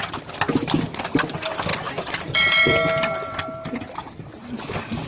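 Live fish flapping in metal pots at the water's edge, with scattered wet slaps and clicks. About two and a half seconds in, a metal pot is knocked and rings for about a second and a half.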